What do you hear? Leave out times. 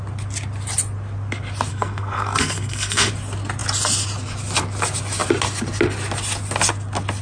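Paper and cardboard packaging being handled: light rustling, scrapes and scattered sharp clicks and taps as a paper document folder is lifted out of a cardboard box insert and a printed card is taken out. A steady low hum runs underneath.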